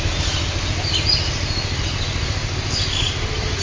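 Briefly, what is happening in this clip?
Outdoor ambience: scattered short bird chirps and calls over a steady low hum.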